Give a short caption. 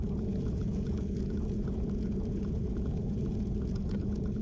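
Steady wind rumble on the microphone of a camera moving along at riding speed, with tyres rolling over a crushed-gravel trail and small scattered ticks of loose stones.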